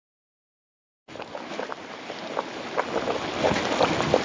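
Dog Bone Geyser's vent splashing in a very low eruption: irregular small splashes of hot water, starting about a second in and growing slowly louder.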